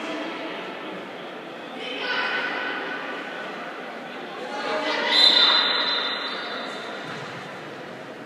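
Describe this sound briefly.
Futsal game in an echoing sports hall.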